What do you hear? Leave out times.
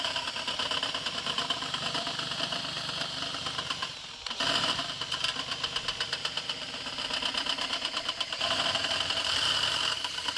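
Cordless drill/driver spinning a threaded rod with a non-metal sweeping brush inside a stainless double-wall stove flue: a steady high motor whine.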